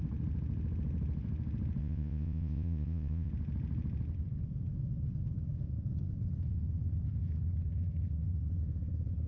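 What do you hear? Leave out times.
Motorcycle engines idling, a steady low rumble, with a few faint clicks over it.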